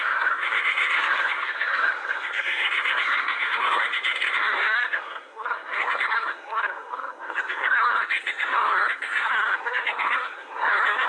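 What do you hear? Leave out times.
Chorus of many edible frogs croaking at once.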